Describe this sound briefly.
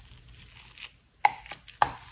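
Wooden spoon stirring and turning cooked sticky rice in a glass baking dish: soft squishing of the rice with irregular clicks and knocks of the spoon against the glass.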